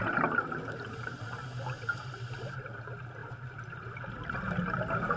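Underwater bubbling and gurgling, as of air bubbles rising through water, over a steady low hum.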